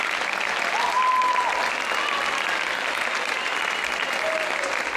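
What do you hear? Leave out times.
Theatre audience applauding, a dense, irregular clapping that holds steady, with a few brief high calls rising over it.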